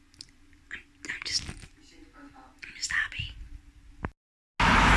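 A woman whispering softly in short phrases with pauses over a faint room hum. Near the end there is a click and a brief dropout, then loud road-traffic noise comes in suddenly.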